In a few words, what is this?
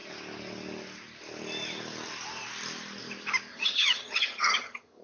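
squeaks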